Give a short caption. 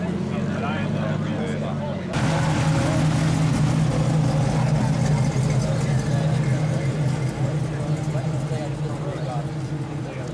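Lamborghini Gallardo Superleggera's V10 running and blipped several times, its pitch rising and falling, as it pulls away among people talking.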